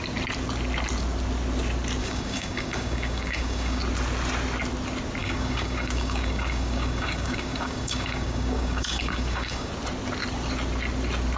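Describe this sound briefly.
Close-up chewing of a pulled pork sandwich on a soft bun with coleslaw.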